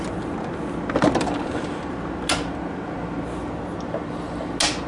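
A few sharp clicks and small knocks of hands handling wires and a circuit breaker inside a metal breaker panel. The loudest click comes about four and a half seconds in.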